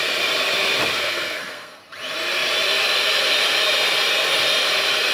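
Electric hand mixer running, its twin beaters whirring through a cream cheese and whipped-topping mixture in a bowl. The motor winds down about one and a half seconds in and spins back up about two seconds in.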